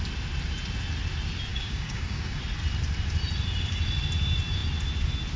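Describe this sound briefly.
Outdoor city-park ambience.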